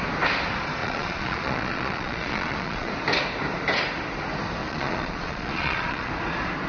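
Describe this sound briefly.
Westinghouse-Amrail R68 subway train pulling out of an underground station: a steady rumble of steel wheels on rail.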